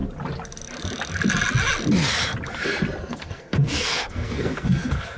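Water sloshing against the hull of a fishing boat at sea, with wind and a brief hiss. A few short, low grunts fall in pitch as the angler strains against a hooked grouper.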